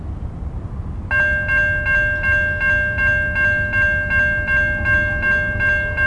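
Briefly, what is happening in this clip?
Low steady rumble with a few faint chirps.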